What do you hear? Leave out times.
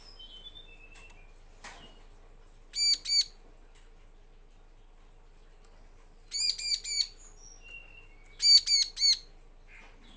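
Bar-winged prinia (ciblek) calling: short, sharp chirps given in quick bursts of two to five, with a few thin falling notes between the first bursts.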